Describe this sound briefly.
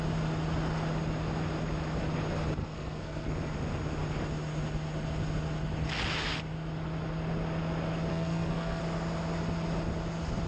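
Motorcycle engine running at a steady cruising speed, holding one even pitch, with wind rushing over the microphone.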